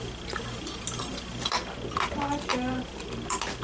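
Mouth sounds of someone chewing a stick of stale baseball-card-pack gum: a few scattered sharp clicks and smacks, with a brief low hum in the middle.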